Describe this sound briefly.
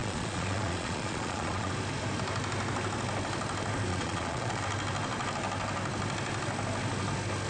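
Bosch heat-pump tumble dryer running with its panel off: a steady hum from the motor and compressor, with a mechanical noise from the worn belt-tensioner pulley. The pulley has play in its bearing and needs replacing.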